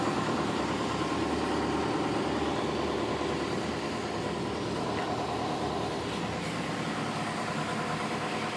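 The 2007 John Deere 120C excavator's diesel engine idling steadily.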